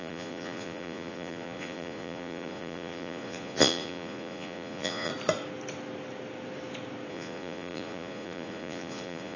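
A metal spoon clinking against a ceramic bowl during a meal: one sharp clink a little under halfway through, then three lighter ones about a second later, over a steady hum.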